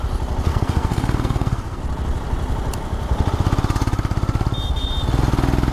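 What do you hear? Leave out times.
Motorcycle engine running steadily as it is ridden along a road.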